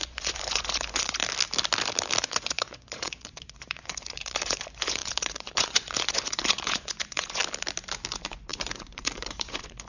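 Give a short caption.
Plastic bag of sour gummy bears crinkling as it is handled and torn open.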